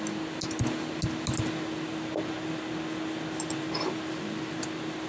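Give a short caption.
Scattered clicks of a computer keyboard and mouse.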